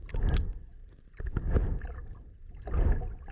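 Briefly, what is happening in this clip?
Swimming strokes heard from underwater.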